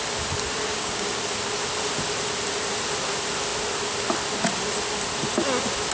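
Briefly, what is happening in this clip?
Honeybees from an open nuc box humming steadily, the even hum of a calm colony.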